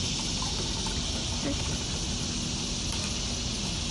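Plastic spoon stirring a baking soda and water mix inside a plastic flask, with a sharp click about three seconds in, over a steady high hiss in the background.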